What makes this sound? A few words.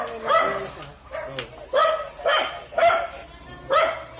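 dog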